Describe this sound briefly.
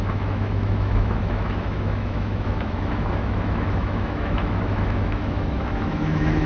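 A steady low rumbling drone with a deep hum.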